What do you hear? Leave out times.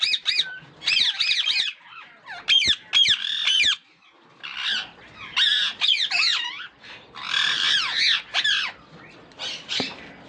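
A flock of Indian ringneck parakeets screeching.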